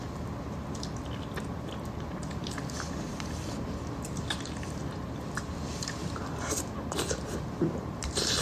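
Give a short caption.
Close-miked mouth sounds of a person eating braised fish tail.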